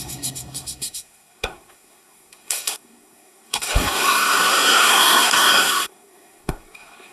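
Electric stand mixer switched on with a click and whirring with a rising whine for about two seconds, then cutting off suddenly. A few light clicks come before it and a single thump after.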